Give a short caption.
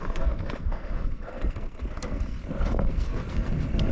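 Mountain bike ridden over a dirt and leaf-strewn forest trail: tyres rolling and crunching over the ground, with frequent knocks and rattles from the bike as it rides over roots and rocks, under a constant low rumble.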